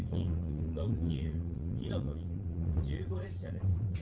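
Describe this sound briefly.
Kintetsu Hinotori limited express train running at speed, a steady low rumble heard inside the passenger cabin. Indistinct voices of people talking are heard over it.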